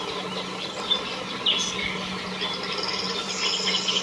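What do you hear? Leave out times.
Wild birds calling and singing together, a mix of short chirps and trills.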